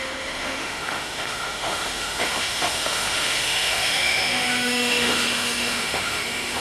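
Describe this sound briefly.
Skytrainer 400 electric RC plane's motor and propeller whining steadily in flight.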